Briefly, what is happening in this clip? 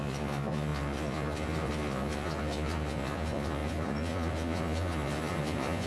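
Diesel engine of the Botchan Ressha replica steam locomotive running as it travels along street-tram track, heard from right beside the driver.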